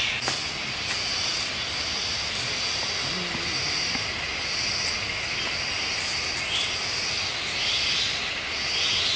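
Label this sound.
insects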